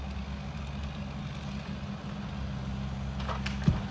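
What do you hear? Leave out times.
A 14-ton tracked excavator's diesel engine runs steadily while its hydraulic grapple handles logs, with a couple of sharp knocks.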